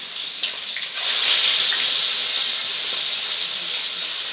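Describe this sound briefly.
Steady, loud hiss from a pot of soup broth boiling on the stove.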